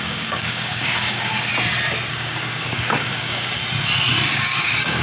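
Hands working a hose off a Suzuki Alto 800 throttle body: a few light clicks and knocks, with two stretches of hiss each about a second long.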